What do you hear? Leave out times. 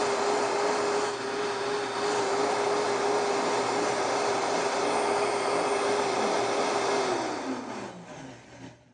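High-powered countertop blender pureeing slivered almonds and water into almond milk.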